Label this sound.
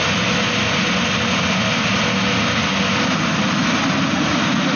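motorcycle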